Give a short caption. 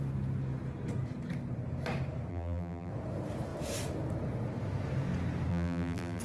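A few sharp clicks and knocks of metal parts being handled as an AC servo motor is fitted against an aluminium CNC axis frame.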